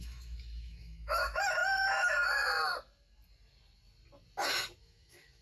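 A rooster crowing once, one long pitched call lasting under two seconds, followed about a second and a half later by a brief sharp sound.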